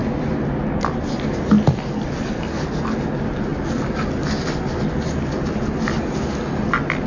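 Steady low room hum with a single faint click about a second in, the snip of suture scissors cutting a dermal stitch at the knot. A few soft clicks follow near the end.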